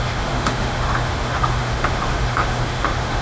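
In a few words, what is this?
computer mouse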